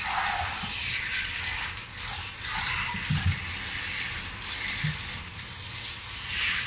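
Handheld shower spraying water onto a wet chihuahua and splashing into the plastic basin it stands in, a steady hiss throughout. A couple of low thumps about three and a half seconds in.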